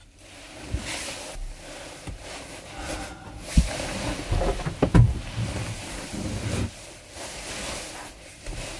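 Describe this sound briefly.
Kia Niro power tailgate closing: two warning beeps.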